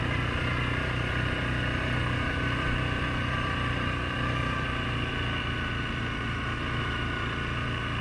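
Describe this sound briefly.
Suzuki King Quad 750 ATV's single-cylinder engine running steadily under way on a dirt road, with a whine that drifts slightly in pitch.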